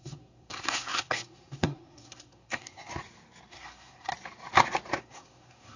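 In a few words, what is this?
plastic wrapper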